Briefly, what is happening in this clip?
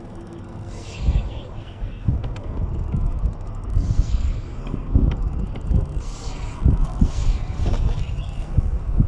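Spinning reel cranking and clicking while a largemouth bass is fought on a bent rod, over uneven wind rumble on the microphone.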